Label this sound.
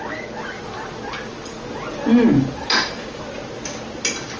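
cutlery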